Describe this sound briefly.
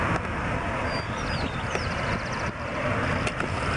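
Boeing 737-700's CFM56-7B jet engines on a landing: a steady jet rumble on final approach that grows louder as the airliner nears and touches down.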